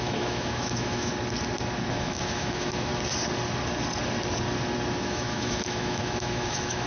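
Light plastic clicks and taps from a Nendoroid figure being handled and posed, its small parts knocking and shifting under the fingers. The clicks are irregular, with the sharpest about 1.5 seconds in and twice more near the end, over a faint steady hum.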